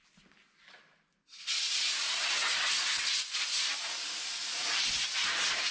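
Compressed-air blow gun hissing steadily as it blows air over split bamboo rod strips. The hiss starts abruptly about a second in and cuts off sharply near the end.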